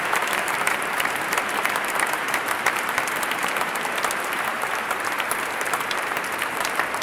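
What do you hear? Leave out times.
Audience applauding steadily: a dense mass of hand claps.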